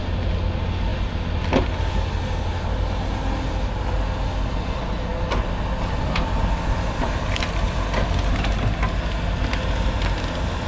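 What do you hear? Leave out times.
Cat 568 shovel logger's diesel engine running steadily under work, with a few sharp knocks along the way.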